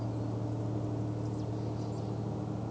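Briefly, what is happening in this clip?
Diesel train engine running with a steady hum, growing gradually louder as the train approaches. A few faint high chirps come in over it.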